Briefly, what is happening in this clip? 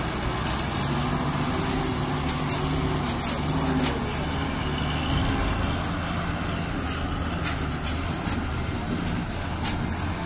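Loaded diesel truck pulling up a slope as it drives past.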